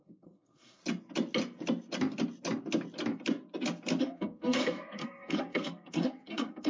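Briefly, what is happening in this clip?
Bench press forcing a steel cross pin out of an RC car's dog-bone drive shaft.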